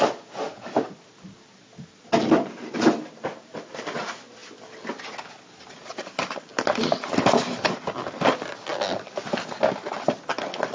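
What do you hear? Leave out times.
Rustling and crinkling of toy packaging being handled and opened.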